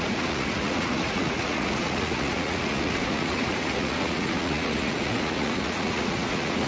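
Brown river water rushing and churning white as it spills below a small dam, a steady rush of water with no break.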